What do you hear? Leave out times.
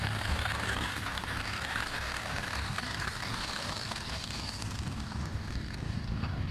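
Water gushing steadily from the open end of a PVC outlet pipe and splashing onto grass, delivered by a non-electric pressure (siphon) pump drawing from a river.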